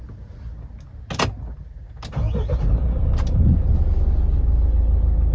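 Two sharp clicks, then the Mahindra Thar's engine starts about two and a half seconds in. It flares briefly and settles into a steady, low idle.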